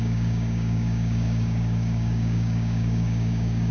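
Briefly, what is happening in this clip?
Steady, unchanging low hum.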